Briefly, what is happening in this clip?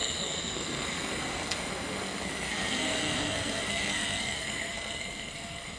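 Greater Anglia electric multiple-unit train running past the platform, a steady rumble of wheels on rails.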